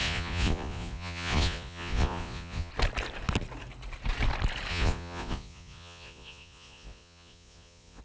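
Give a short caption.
Wet laundry and water sloshing as a Miele front-loading washing machine's drum turns.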